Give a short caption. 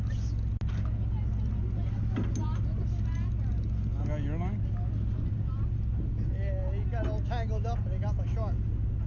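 Steady low drone of the party boat's engine.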